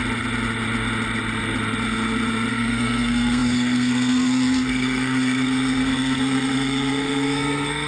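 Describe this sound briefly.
Honda 1000 cc inline-four sport bike engine heard from the rider's seat at racing speed, with constant wind rush.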